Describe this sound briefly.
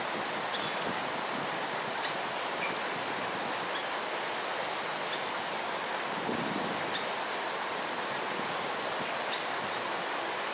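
Forest ambience: a steady high insect buzz with a high chirp repeating at a regular pace, over a constant wash of background hiss.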